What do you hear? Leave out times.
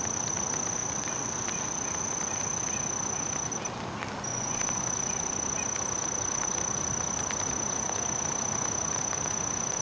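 Crickets trilling.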